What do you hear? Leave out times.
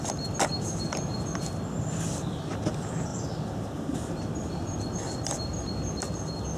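Outdoor background: a bird chirping in two runs of quick, high repeated notes over a low steady rumble, with a few faint clicks.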